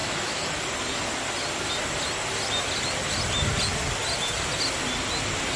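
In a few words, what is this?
outdoor ambience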